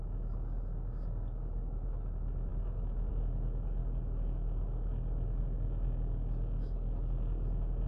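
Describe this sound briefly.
Car engine and road rumble heard from inside the cabin while driving slowly down a street. The rumble is steady.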